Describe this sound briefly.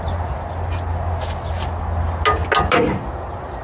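Scattered metallic clicks and clinks from a wrench on the cam sprocket and the Ford V10's timing chain as the camshaft is turned slightly by hand to line up the timing marks.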